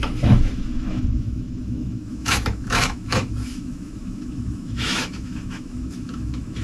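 Ballpoint pen scratching on wood in several short strokes, after a few light knocks of parts being set down on the workbench. A low steady hum runs underneath.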